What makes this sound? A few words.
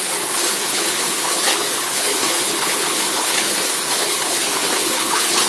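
drill press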